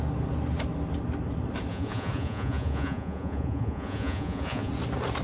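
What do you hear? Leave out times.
Steady low hum inside a car's cabin.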